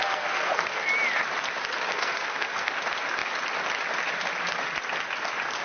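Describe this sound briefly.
Audience applauding as the chorus is introduced.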